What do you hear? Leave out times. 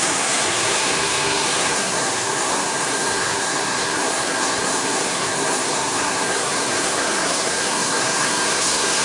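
Heat-shrink packaging machine running steadily: an even blower-like mechanical noise with several held hums as film-wrapped products pass through on its roller conveyor.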